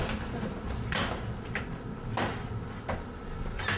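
About four light, sharp clicks or taps, spaced roughly a second apart, in a small room with faint room noise between them.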